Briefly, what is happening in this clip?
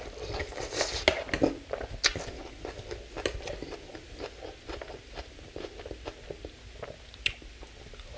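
Close-miked chewing of a mouthful of leafy salad: moist crunching of fresh greens.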